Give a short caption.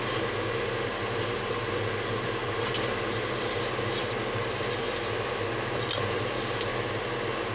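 Wooden spatula stirring sugar-coated hazelnuts in a stainless steel saucepan: the nuts rattle and scrape against the pan in repeated bursts, with a few sharp clicks, over a steady hum.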